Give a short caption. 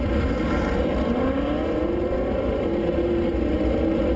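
A car engine idling with a low, steady rumble while the car creeps forward in the drag-strip staging lanes.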